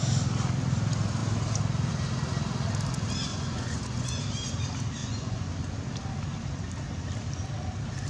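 Steady low outdoor rumble, with a few faint clicks and short high chirps over it.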